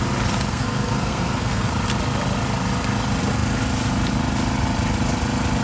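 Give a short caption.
A small engine runs steadily with an even drone.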